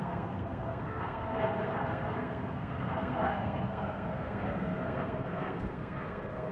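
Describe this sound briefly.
Boeing 787-8 Dreamliner's twin turbofan jet engines at climb-out thrust just after takeoff: a steady jet roar with a thin whine that slowly drops in pitch as the airliner climbs away.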